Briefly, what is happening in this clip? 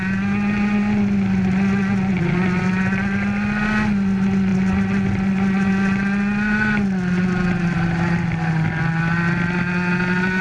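Racing kart's two-stroke engine at full throttle, heard onboard. Its pitch climbs steadily along each straight and drops sharply several times as the kart slows for corners.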